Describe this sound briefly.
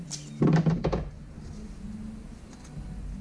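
Tools and parts being handled in a Sea-Doo RXDI's engine bay during engine removal.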